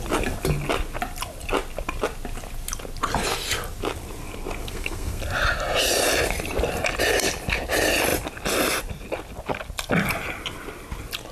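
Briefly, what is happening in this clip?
Close-miked eating: jjajang ramen noodles and beef slurped and chewed wetly, with several longer slurping bursts. A wooden spoon clacks and scrapes against ceramic bowls while more is served.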